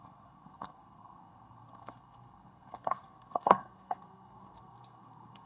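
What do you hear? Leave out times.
Cardboard packaging and paper inserts being handled.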